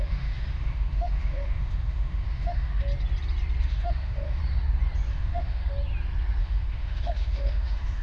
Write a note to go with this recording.
04:00 Berlin, Buch, Moorlinse - pond, wetland ambience